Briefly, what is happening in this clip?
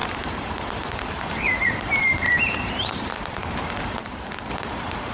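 Great tit pecking at a hawk-moth larva on gravelly ground.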